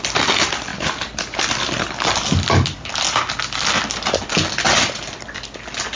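Plastic toy packaging crinkling and crackling in irregular bursts as a child's hands handle a squishy toy in its bag.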